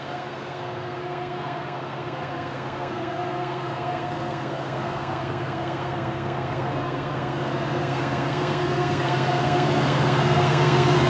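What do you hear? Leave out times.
Two CN diesel-electric freight locomotives, an EMD SD70M-2 and a GE ET44AC, running at track speed. Their engines hold a steady low drone under a rising wash of wheel-and-rail noise, growing louder as they approach and pass.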